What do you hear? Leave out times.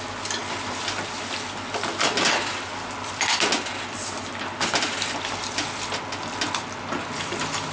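Pork and vegetables sizzling in a frying pan as they are stir-fried with chopsticks, with scattered sharp clacks of the chopsticks knocking and scraping against the pan.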